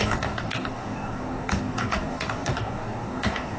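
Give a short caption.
Typing on a computer keyboard: irregular clusters of sharp key clicks, a few keystrokes at a time, with short pauses between.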